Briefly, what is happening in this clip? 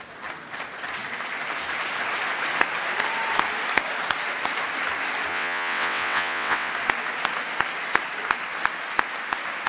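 Audience applause filling a large hall.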